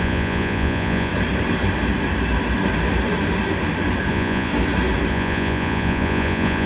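Loaded coal train's hopper cars rolling past: the steady noise of steel wheels running on the rails, heard from inside a car.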